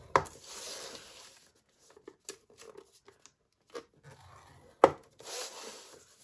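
Bone folder drawn along the grooves of a scoring board, scoring lines into cardstock: twice a sharp tap followed by about a second of papery scraping, with light ticks and rustles between.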